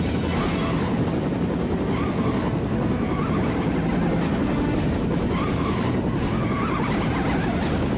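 Military helicopter hovering close overhead, its rotor and engine noise loud and steady.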